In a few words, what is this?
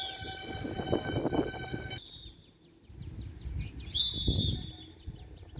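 horn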